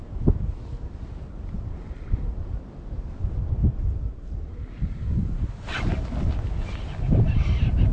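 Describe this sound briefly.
Wind buffeting the microphone, a steady low rumble.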